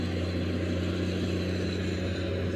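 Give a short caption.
Diesel engines of a Komatsu excavator and a Tata tipper truck running steadily while the excavator loads soil into the truck's steel body.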